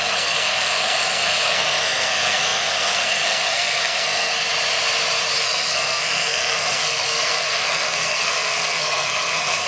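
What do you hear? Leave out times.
Siemens Green Power Edition vacuum cleaner running with its hose sealed off by a vacuum gauge, so it can't get air and its motor is screaming: a steady whine over rushing air.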